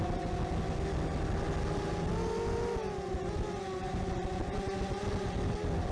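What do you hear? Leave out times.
Brushless motors and 5-inch propellers of a 250-class FPV racing quadcopter (T-Motor MN1806 2300kv), heard from its onboard camera.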